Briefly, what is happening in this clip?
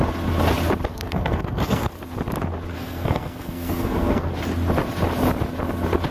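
Small motorboat engine running steadily while the cedar strip hull pounds through choppy waves, with water slapping and spray hitting the bow. Strong wind buffets the microphone throughout.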